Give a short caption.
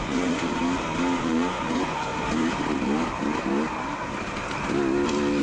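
Dirt bike engine revving up and down over and over.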